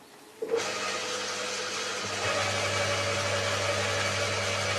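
Electric roller garden shredder switched on about half a second in, its motor running with a steady hum and gear whine. The hum grows louder about two seconds in.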